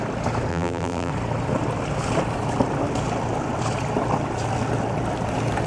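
Motor boats passing on the river: a steady low engine hum over faint water and outdoor background, with a few scattered light ticks.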